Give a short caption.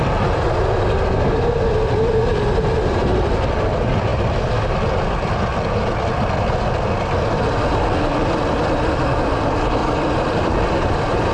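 Segway X260 electric dirt bike's motor whining as it rides, the whine sliding down and back up in pitch as the bike slows and speeds up, over a steady low rumble.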